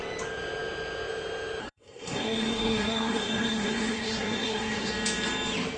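Creality CR-10 S5 3D printer running, its stepper motors whining in several steady tones over a constant hum. The sound drops out briefly about one and a half seconds in, and the whine shifts pitch just before the end. This is loud stepper noise that TL Smoothers on the motor drivers have lowered only a little.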